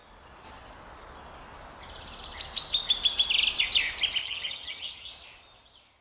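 Songbird chirping: a quick, dense run of high chirps starting a little over two seconds in and fading out near the end, over a faint steady outdoor hiss.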